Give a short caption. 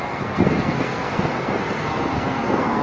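Steady road-traffic rumble.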